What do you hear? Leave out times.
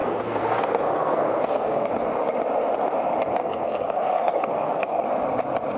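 Skateboard wheels rolling steadily over a concrete sidewalk.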